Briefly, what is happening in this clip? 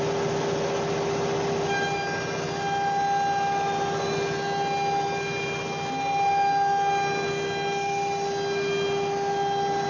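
OMNI 1325 CNC router with a carousel tool changer running: a steady machine whine that holds one pitch throughout, with a higher tone that drops in and out.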